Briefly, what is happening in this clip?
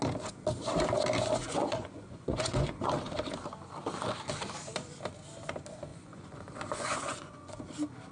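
Paper being scored, folded and handled on a plastic scoring board: a stylus drawn along the board's grooves, the sheet rustling as it is folded, and a bone folder rubbing along the crease, with scattered clicks and taps throughout.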